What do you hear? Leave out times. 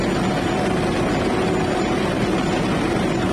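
Potato harvester running: the loud, steady clatter of its rod-web conveyors carrying potatoes, over a low drone.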